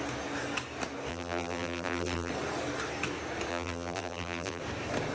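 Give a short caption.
Vacuum cleaner running steadily with a thin high whine, its floor nozzle on a metal wand knocking and clicking often as it is pushed over stair steps and floor tiles.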